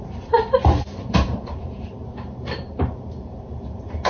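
Kitchen wall cupboard being opened: a few separate knocks and clicks from the door and the things handled inside, about a second in, again near three seconds and near the end.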